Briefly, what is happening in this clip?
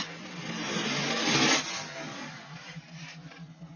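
Pressurised plastic water bottle venting gas.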